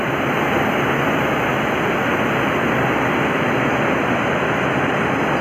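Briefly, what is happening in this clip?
Three-bowl textile mangle and drying range running: a loud, steady machine noise with a faint low hum, unchanging throughout.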